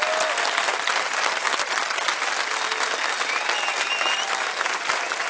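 A large crowd of students applauding: dense, steady clapping.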